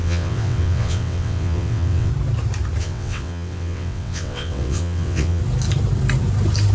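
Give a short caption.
People eating a meal.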